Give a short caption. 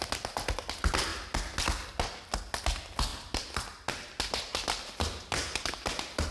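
Tap shoes striking a wooden stage floor in a fast solo tap dance: dense, rapid strings of taps and heel drops, broken by a few brief pauses.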